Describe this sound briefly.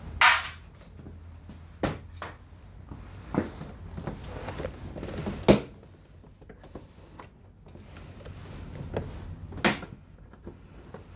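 Sharp plastic clicks and knocks, a few loud snaps among smaller ones, as hand tools work the clips and plastic body panels around a Honda PCX 125 scooter's seat storage compartment. A steady low hum runs underneath.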